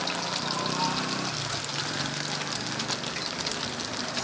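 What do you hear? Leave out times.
Hot oil sizzling in a large pot as pieces of food deep-fry: a steady hiss sprinkled with many small quick pops.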